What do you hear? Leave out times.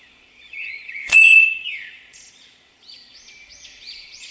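Background birdsong track.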